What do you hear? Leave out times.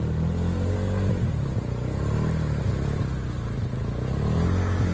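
Vehicle engine revving, its pitch rising and falling several times as the throttle is worked.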